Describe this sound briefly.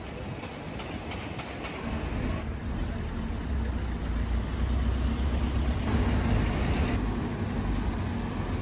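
Street traffic.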